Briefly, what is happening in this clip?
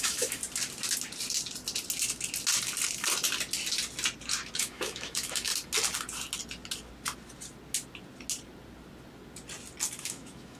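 Crinkling and rustling of plastic and foil as a trading card is slipped into a protective sleeve and the foil-wrapped packs are handled.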